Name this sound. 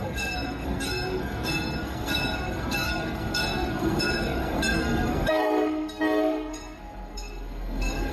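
freight train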